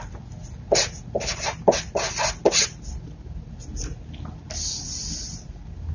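Felt-tip marker writing on paper in a series of short, quick scratching strokes, then a longer faint hiss about five seconds in as the paper sheet is slid along the table.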